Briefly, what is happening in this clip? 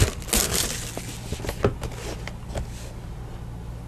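Clear plastic shrink-wrap crinkling and tearing as it is pulled off a sealed trading-card box.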